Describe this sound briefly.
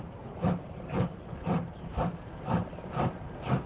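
Steam locomotive working hard with a freight train.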